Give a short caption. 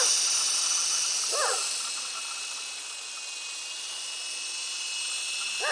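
Esky Big Lama electric coaxial RC helicopter flying.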